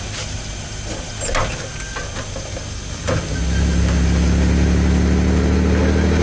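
A sharp click about a second in. Then, about three seconds in, a motorcycle engine starts and runs steadily, growing louder as it pulls away.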